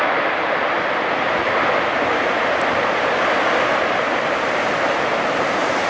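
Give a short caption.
Steady roar of giant icebergs collapsing into the sea, with churning ice and water.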